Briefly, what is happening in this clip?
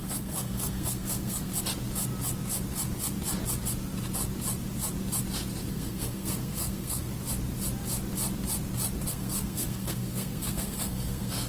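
Faber-Castell Polychromos colored pencil shading on sketchbook paper.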